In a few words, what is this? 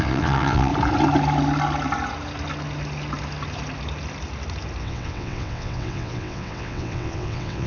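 pouring fuel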